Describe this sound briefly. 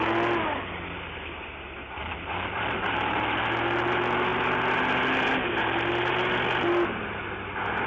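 Loaded logging truck's engine revving hard under load in deep mud, the pitch climbing and dropping in several surges.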